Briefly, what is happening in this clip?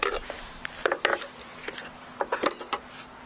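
Kitchen knife and a metal plate knocking and scraping on a wooden chopping board as a watermelon is cut up: a scatter of short irregular knocks and taps.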